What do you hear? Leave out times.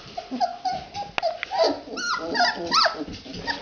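A litter of young red standard poodle puppies squeaking and whining, with many short high-pitched cries overlapping one another.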